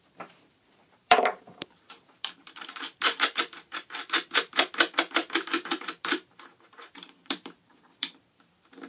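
A clear plastic circle-cutting template fitted with an X-Acto knife, turned around its pivot to cut a vinyl wrap along the rim of the hole. It makes quick, scratchy clicks, about five a second, in two runs, after a single sharp knock about one and a half seconds in.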